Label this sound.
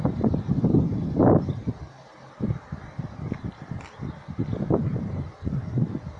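wind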